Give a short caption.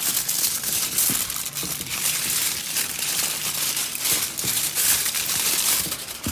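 Aluminium foil crinkling and crumpling as it is folded and pressed by hand around a whole stuffed fish: irregular crackling that comes on and off.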